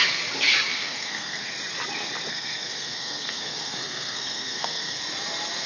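Two short, high-pitched squeals from a baby macaque about half a second apart near the start, over a steady insect hiss. The sound cuts out for about half a second near the end.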